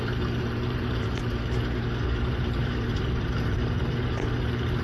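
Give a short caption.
Steady drone of running machinery: an even low hum that holds the same pitch throughout, with a few brief sharp clicks scattered through it.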